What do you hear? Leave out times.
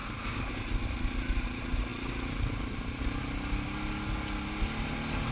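Quad ATV engine running under way on a gravel track, its pitch stepping up and down a few times with the throttle.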